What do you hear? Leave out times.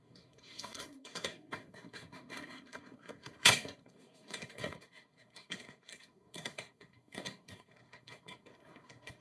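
Irregular clicks, taps and clinks of tools and small metal parts being handled at a workbench during an amplifier restoration.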